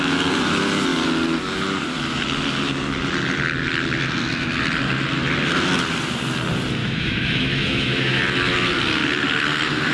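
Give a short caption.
Supermoto race motorcycles running hard on track, their engines revving with the pitch climbing and falling repeatedly as the riders accelerate, shift and brake through corners.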